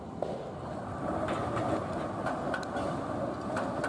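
Melbourne Z3-class tram running past on wet track, its steel wheels clicking over rail joints several times over a steady rumble that grows louder about a second in.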